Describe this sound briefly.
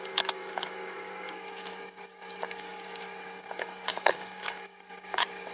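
Washi tape and a paper journal being handled on a desk.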